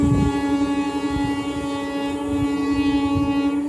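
Electric multiple-unit local train sounding its horn in one long steady note while running through the station, with the wheels thudding over rail joints underneath. The horn cuts off near the end.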